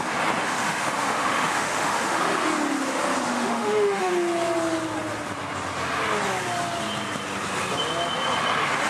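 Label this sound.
sports car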